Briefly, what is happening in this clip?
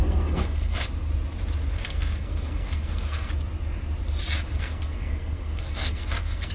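Mustard greens being cut by hand with a small knife: irregular crisp slicing and snapping of stalks and leaves.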